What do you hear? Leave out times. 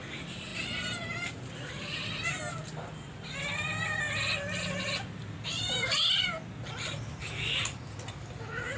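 Kitten meowing over and over, a run of short rising-and-falling meows, some loud and drawn out.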